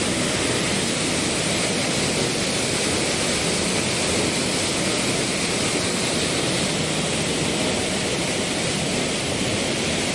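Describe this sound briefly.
Steady rush of a rocky mountain stream and waterfall, an even hiss of falling water that does not change.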